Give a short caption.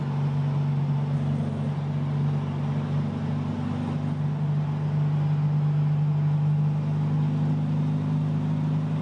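1961 VW Splitscreen van's brand new 2110cc air-cooled flat-four engine running steadily at cruising speed, heard from the cab.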